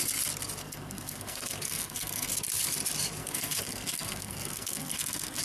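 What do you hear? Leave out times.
Thin split-bamboo strips, about 3 mm wide and 0.3 mm thick, clicking, scraping and crackling against each other as one strip is threaded over and under the uprights of a woven bamboo side. Irregular quick ticks and rustles, with a few louder snaps.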